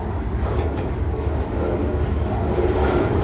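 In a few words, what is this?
freight train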